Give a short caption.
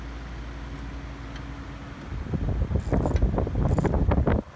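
Metal rattling and clanking from a couch's fold-out bed frame being worked on by hand.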